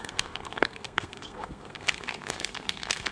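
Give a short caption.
Plastic food packet crinkling and crackling as it is handled and opened, a run of quick, irregular crackles.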